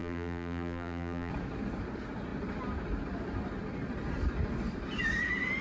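Steady low rumble of a tractor's engine running. A short high tone sounds near the end.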